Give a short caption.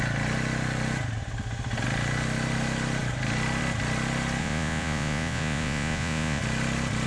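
ATV engine running, its revs rising and dropping several times with steady stretches in between.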